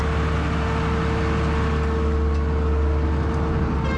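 Diesel engine of a Svedala padfoot (sheepsfoot) soil compactor running close by: a loud, steady drone with a steady whine over it.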